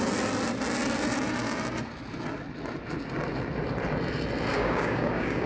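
Eurofighter Typhoon's twin jet engines in reheat (afterburner) as the fighter flies away: loud, continuous jet noise whose high hiss dies off about two seconds in, leaving a deep rumble.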